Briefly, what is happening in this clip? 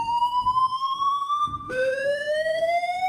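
Fire alarm sounders on a building's fire alarm system being walk-tested.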